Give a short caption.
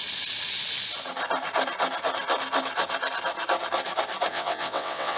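Stiff brush scrubbing rusty knife blades and parts in soda slurry in a metal sink: fast back-and-forth scraping strokes.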